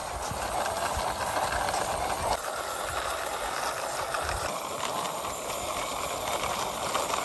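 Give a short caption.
Plastic toy jeep wheels rolling along a rough concrete wall, pushed by hand: a steady gritty rolling rattle.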